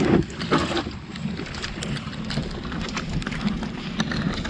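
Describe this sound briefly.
Steady wind and water noise aboard a small wooden outrigger fishing boat, broken by scattered knocks and thumps on the hull and deck.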